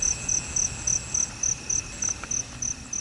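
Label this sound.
insect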